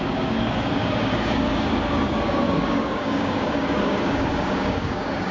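Metro train pulling into the station alongside the platform, its running noise growing louder as it arrives. A faint, slowly falling whine follows as it slows, and a faint high squeal starts near the end.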